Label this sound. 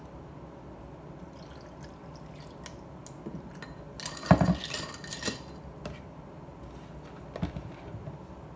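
ice cubes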